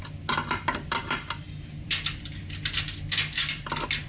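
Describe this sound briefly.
Small metal parts clicking and clinking, irregular and near-constant, as clamps on an RB26 intake manifold's pipe are worked with a hand tool. A steady low hum runs underneath.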